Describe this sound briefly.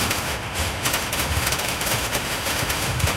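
Rain falling.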